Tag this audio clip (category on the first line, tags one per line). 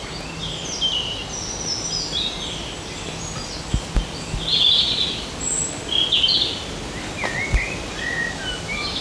Sound effects > Animals
Bird
Birdsong
Singing
Woodland